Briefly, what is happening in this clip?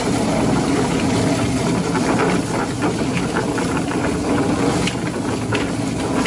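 Stainless-steel tub-style chicken plucker running with two scalded birds tumbling inside, a steady motor-and-drum churn with occasional soft thuds, while a garden hose spray nozzle hisses water onto the birds.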